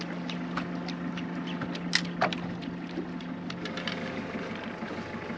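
A boat's engine idling with a steady low hum, with scattered light clicks and taps on the hull over it.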